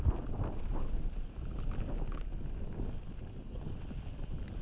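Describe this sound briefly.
A mountain bike descending fast on a wet gravel trail: tyres rushing over the dirt and the bike clattering over stones and roots in many short knocks, under heavy wind buffeting on the camera microphone.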